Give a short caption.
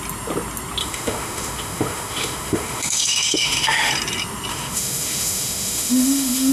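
Drinking from a glass.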